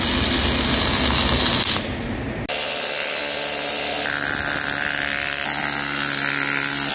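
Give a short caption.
MIG welding arc crackling and hissing as steel joints are tack-welded, in several stretches broken by sudden cuts.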